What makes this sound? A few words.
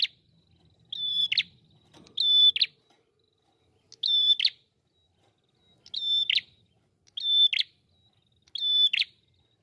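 tailorbird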